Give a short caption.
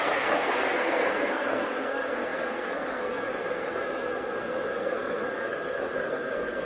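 ION Alpha battery-powered electric ice auger running and drilling through lake ice, a steady whine over the noise of the bit cutting.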